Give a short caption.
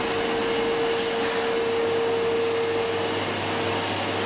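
Gas-fired stainless-steel steam cabinets running: a loud, steady rushing hiss with a constant mid-pitched hum through it.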